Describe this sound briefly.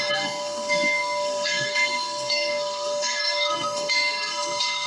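Southern Railway 4501, a 2-8-2 Mikado steam locomotive, moving slowly at close range.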